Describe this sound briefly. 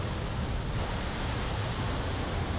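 Waterfall pouring into a rock pool: a loud, steady rushing noise that gets somewhat brighter at a couple of points.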